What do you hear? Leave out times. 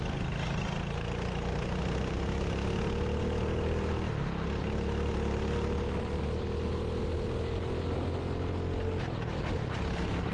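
F400 kart's four-stroke engine heard from onboard, running hard down the straights.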